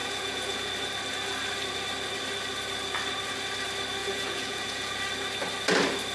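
A fire engine's pump running with a steady mechanical drone and a thin high whine, as water is pumped through large suction hoses. A sudden loud knock cuts in once, about five and a half seconds in.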